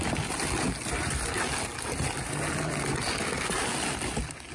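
Zip-lock plastic bags of small clock parts crinkling and rustling as a hand rummages through them in a cardboard box, with scattered light clicks of the parts shifting.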